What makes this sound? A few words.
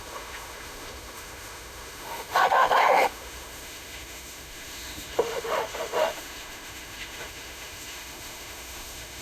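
dog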